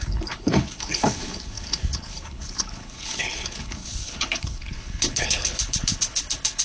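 Cat chewing and eating meat, with scattered clicks and, in the last two seconds, a quick, even run of clicks at about eight a second.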